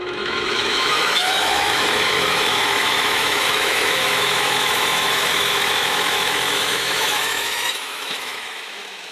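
Cold-cut saw with a carbide-tipped blade cutting through steel angle iron, a steady loud grinding cut that lasts about eight seconds. It then stops and the blade fades as it spins down.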